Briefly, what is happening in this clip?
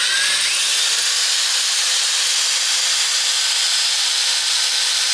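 Electric drill with a long pilot drill bit boring into a stucco wall.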